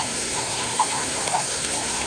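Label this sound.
frog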